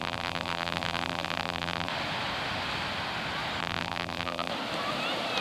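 Steady rushing wash of small surf waves breaking along the shore.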